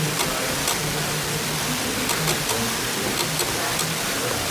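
Steady hiss of quiet room tone with a faint low hum, broken by about eight short, sharp ticks scattered through it.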